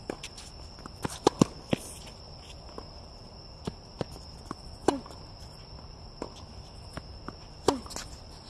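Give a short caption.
Tennis rally on a hard court: rackets hitting the ball, ball bounces and footsteps.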